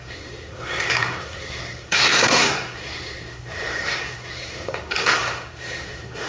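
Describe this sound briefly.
Metal adjustable dumbbells knocking and clanking as they are set down on the floor and picked up again during clean and presses: a scatter of short knocks.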